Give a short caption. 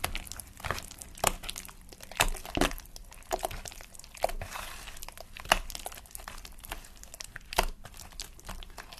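Hands squeezing and kneading thick, wet gym chalk paste in a bowl: a continuous run of sticky, irregular crackles and squishes, with sharper pops here and there.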